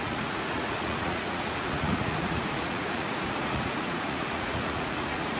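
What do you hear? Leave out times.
Fast mountain stream rushing over rocks in white-water rapids, a steady even rush of water.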